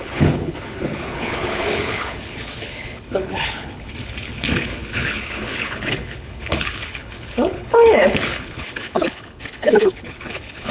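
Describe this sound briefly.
Large scissors snipping through black plastic wrapping on a big cardboard parcel.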